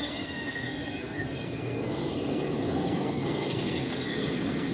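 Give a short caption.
Intermodal freight train cars rolling past at speed: a steady loud rumble of steel wheels on rail, with thin high-pitched wheel squeal over it.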